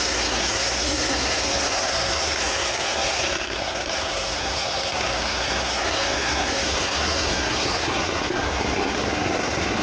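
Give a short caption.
Motorcycle engines racing on a road circuit, their pitch rising and falling with the riders' throttle and gear changes, over a steady noisy hiss.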